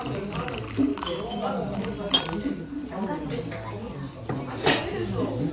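White porcelain tea ware clinking as it is handled on a wooden table, with two sharper clinks about two and four and a half seconds in, under low background talk.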